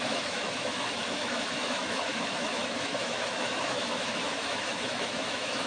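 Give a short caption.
Mountain stream rushing and splashing over boulders in a small cascade: a steady, even rush of water.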